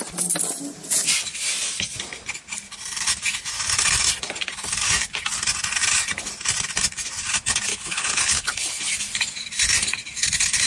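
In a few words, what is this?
sanding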